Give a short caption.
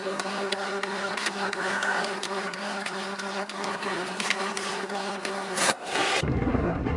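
Low rumbling noise from a laundry-style hamper cart being pushed over rough concrete, with wind on the microphone.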